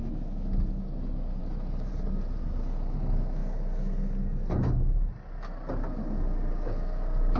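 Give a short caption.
Heavy diesel truck engine running steadily.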